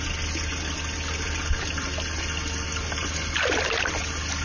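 Lake water trickling and lapping around a big largemouth bass held in the water at the boat's side, with a short splash about three and a half seconds in as the fish stirs. There is a single dull bump near the middle.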